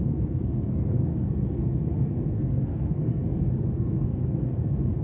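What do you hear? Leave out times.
Steady low rumble inside the cabin of a Boeing 737 MAX 8 climbing out after takeoff: its CFM LEAP-1B turbofan engines and the airflow over the fuselage.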